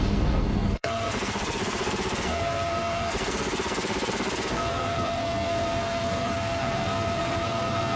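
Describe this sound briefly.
AH-1Z Viper attack helicopter running on the ground with its rotors turning, a steady low hum.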